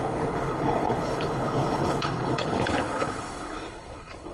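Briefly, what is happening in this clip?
Skateboard wheels rolling over pavement.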